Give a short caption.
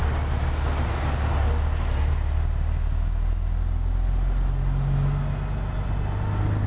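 Caterpillar C15 diesel of a Peterbilt 379, heard from inside the cab, pulling under load through the low gears of an 18-speed transmission.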